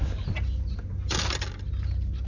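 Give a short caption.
Low, steady rumble throughout.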